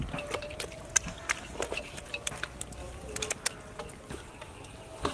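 Wet squelching and clicking of hands kneading marinade into whole rat carcasses in a stainless steel bowl, as irregular small wet smacks.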